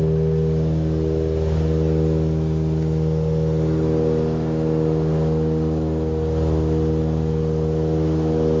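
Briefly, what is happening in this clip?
Propeller aircraft's engine and propeller heard from inside the cabin in cruising flight: a loud, steady drone with a slow, wavering throb.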